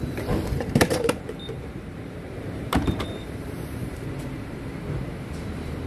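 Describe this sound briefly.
Fuel pump being handled.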